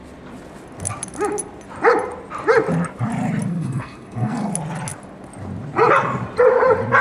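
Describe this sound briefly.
Two dogs, a Norwegian Elkhound and a young golden retriever mix, in rough play with repeated short barks and yips that come in quick clusters throughout.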